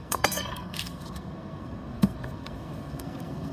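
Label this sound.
spice shaker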